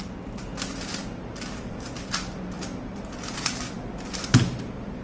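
Moyu Weilong WR M 2021 magnetic 3x3 speedcube being turned rapidly in a speedsolve, a quick run of plastic clicks and clacks. About four and a half seconds in comes one loud knock as the solved cube is set down on the timer mat.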